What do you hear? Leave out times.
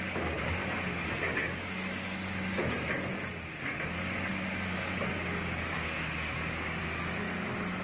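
Diesel engine of a Cat 325L hydraulic excavator running steadily under load.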